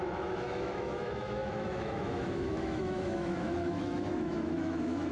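A pack of dwarf race cars running laps on a dirt oval, their engines blending into a loud, steady drone that wavers a little in pitch.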